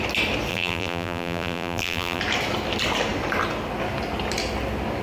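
Close-miked, quiet eating sounds: wet chewing and lip smacks of people eating saucy noodles and fried chicken, with a handful of sharp smacks scattered through.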